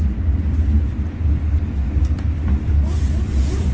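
Rhaetian Railway Bernina Express train running, a steady low rumble heard from inside the carriage, with a few faint clicks and a brief hiss about three seconds in.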